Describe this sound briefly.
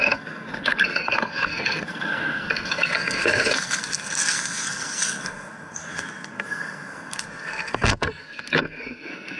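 Irregular knocks, cracks and scraping: wood or brush being handled and struck.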